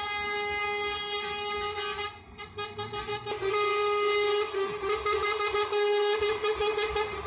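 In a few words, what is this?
air horn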